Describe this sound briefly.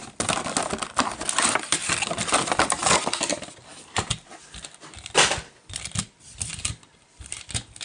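Plastic blister packaging and cardboard card crinkling and crackling as a 1/64 diecast monster truck is pried out by hand, with sharp clicks.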